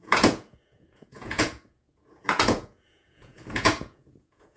Sound effects > Objects / House appliances
DOORHdwr-Samsung Galaxy Smartphone, CU Door Lock, Locking, Unlocking Nicholas Judy TDC
A door lock locking and unlocking.
door, foley, lock, Phone-recording, unlock